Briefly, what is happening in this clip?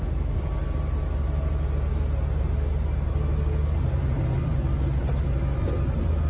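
Volvo B7TL double-decker bus's six-cylinder diesel engine and driveline running under way, heard from inside the passenger saloon.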